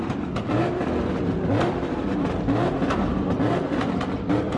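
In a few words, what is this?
car engine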